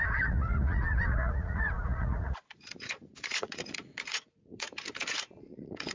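A large flock of snow geese calling in flight, many overlapping honks, with wind rumbling on the microphone. About two and a half seconds in this cuts off and gives way to sharp metallic clicks and clatter from a semi-automatic shotgun's action being worked as it is unloaded.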